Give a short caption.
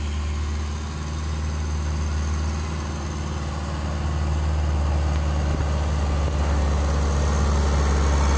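Massey Ferguson 385 tractor's four-cylinder diesel engine working under load as it pushes sand, its pitch rising and falling.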